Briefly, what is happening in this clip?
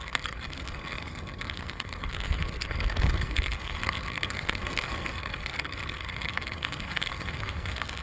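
Snowboard sliding and hissing steadily through fresh powder.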